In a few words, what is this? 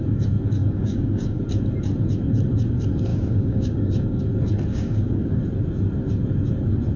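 paintbrush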